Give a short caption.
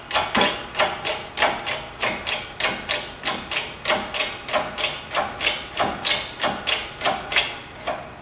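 Shop press being worked to press a plug into the NP241 transfer case's helical gear assembly.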